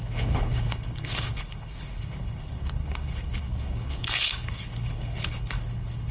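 Hook-and-loop straps of a knee brace being pulled open as they are unfastened: a faint rasp about a second in and a louder, short rip about three and a half seconds in, with light clicks of the strap tabs being handled between.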